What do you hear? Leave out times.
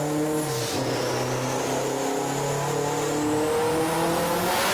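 Turbocharged all-wheel-drive Honda Civic hatchback making a full-throttle pull on a chassis dyno.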